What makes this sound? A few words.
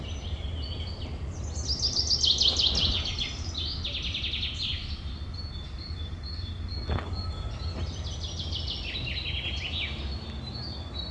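bird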